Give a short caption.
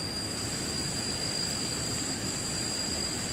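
Insects shrilling steadily at a high pitch.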